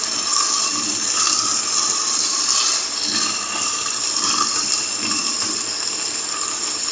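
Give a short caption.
Minced beef and onions sizzling steadily as they fry in a pan, stirred with a wooden spoon.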